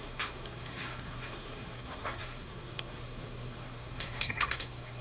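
A steady low hum with a few faint taps. Near the end comes a quick run of about six sharp clicks, then a single ringing clink, as a paintbrush is knocked against hard painting supplies.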